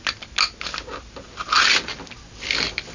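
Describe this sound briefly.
Irregular crunching and rustling of clothing and material as a person moves about, with a few sharp cracks.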